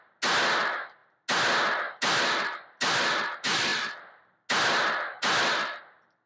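Beretta 21A Bobcat .22 LR pocket pistol fired eight times in steady succession, a little over one shot a second, each report ringing briefly in an indoor shooting range.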